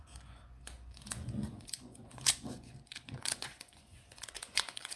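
Foil Pokémon booster-pack wrapper crinkling and crackling in irregular short clicks as it is picked and peeled open by hand at a stubborn seam.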